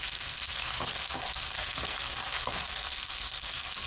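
Chopped garlic and ginger sizzling in hot oil in a nonstick wok as they are stirred with a silicone spatula: a steady frying hiss with a few light scrapes of the spatula.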